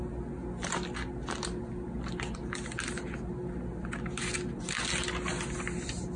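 A page of a spiral-bound paper notebook being turned: a run of crinkly paper rustles over several seconds, loudest about four and a half seconds in.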